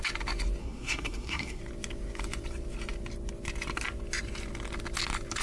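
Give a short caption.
Plastic housing parts of a plug-in remote-controlled mains socket being handled and fitted back together: irregular small clicks, taps and scrapes, a few louder knocks among them, over a steady faint hum.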